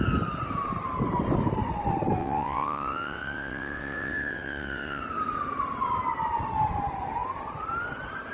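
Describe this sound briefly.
Fire truck siren.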